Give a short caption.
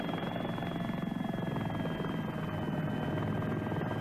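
Helicopter in climbing forward flight heard from inside the cockpit: a steady high engine whine over the rotor's fast pulsing beat, slowly growing louder.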